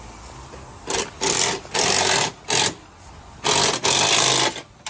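A power tool run in six short bursts within about four seconds, each starting and stopping sharply.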